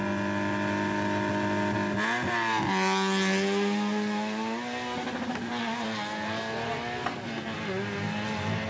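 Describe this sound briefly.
A small hatchback race car's engine. First it revs and comes off the throttle through a hairpin. After a sudden cut it idles loud and lumpy close up.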